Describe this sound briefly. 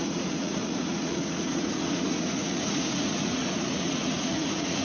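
Boeing 737 airliner's twin turbofan engines at taxi power: a steady jet whine and rush over a low hum.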